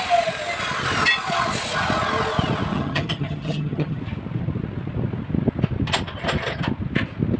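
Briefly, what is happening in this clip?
Abrasive chop saw cutting through steel tube with a harsh grinding whine.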